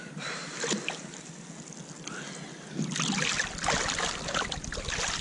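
Shallow rock-pool water sloshing and splashing as hands reach in among the kelp and grip a stone on the bottom, with small knocks and clicks. The splashing gets busier about two and a half seconds in.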